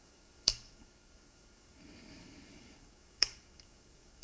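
Two sharp clicks about three seconds apart, then a fainter one near the end, from a small radio part and a nut driver being handled, with soft handling noise between.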